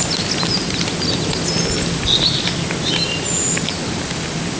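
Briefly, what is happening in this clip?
A cat chewing a field mouse.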